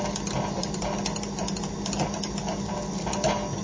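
Wire whisk beating thick, gelled homemade soap in a glass measuring jug, its wires clicking and scraping against the glass in quick, uneven strokes. The soap has set firm and is being whisked to loosen it back into liquid soap.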